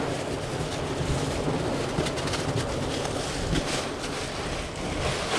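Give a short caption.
Steady wind rumbling on the microphone over the wash of the sea, with a few faint crinkles as plastic bags are handled.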